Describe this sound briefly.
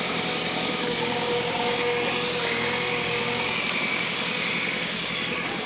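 JCB backhoe loader's diesel engine running steadily close by, with a steady whine over it.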